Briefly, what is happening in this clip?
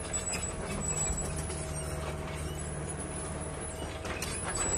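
Hyundai R55-5 midi crawler excavator's diesel engine running steadily under load as the machine is worked and driven on its steel tracks.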